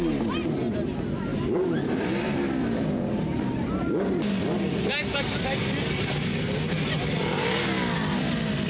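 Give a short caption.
Several motorcycle engines, mostly sportbikes, revving repeatedly, their pitch rising and falling in overlapping swoops.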